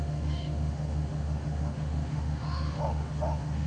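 A motor running with a steady low throb, pulsing about four to five times a second, like a boat engine. Near the end, birds call over it: a quick run of rising and falling notes, then two short yaps.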